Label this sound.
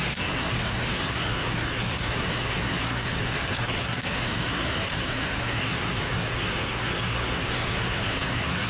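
paper handling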